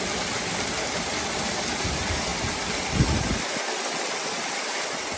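Rushing water pouring and gushing from a reservoir outlet, a steady even hiss, with one brief low bump about three seconds in.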